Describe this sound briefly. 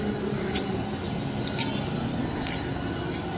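Shell of hard-boiled eggs cracking and crinkling as it is peeled off by hand.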